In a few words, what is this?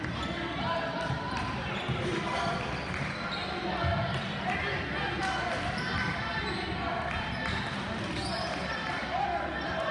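basketball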